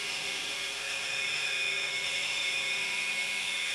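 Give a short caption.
Pocket NC V2 desktop five-axis CNC mill running a swarf toolpath, its spindle at 8500 RPM: a steady high machining whine, with faint low tones sliding up and down as the axes move.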